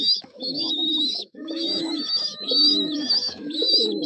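Indian fantail pigeons cooing, with a fast, even run of high chirps going on over the coos.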